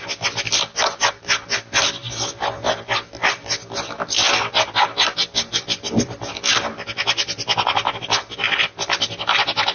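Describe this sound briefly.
Pencil lead scratching on paper in faint, quick short strokes, sketching fine hair lines.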